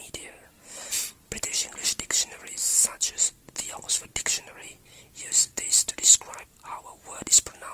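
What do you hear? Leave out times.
Whispered speech: a voice whispering English words without voicing, full of hissy consonant sounds.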